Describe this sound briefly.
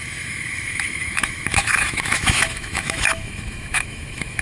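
Motorcycle engines idling, heard muffled through a bike-mounted camera.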